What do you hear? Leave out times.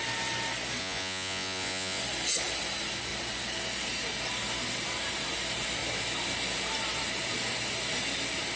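Compressed air hissing steadily from the pneumatic indexer's airline.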